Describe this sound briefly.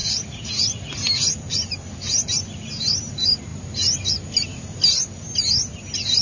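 Songbird nestlings begging from the nest.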